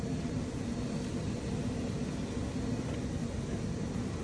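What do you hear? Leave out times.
A car running on the road: a steady engine hum under road noise.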